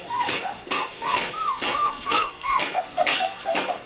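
Puppy whimpering in a run of short, high squeaks, about two or three a second. The squeaks drop lower in pitch after about three seconds.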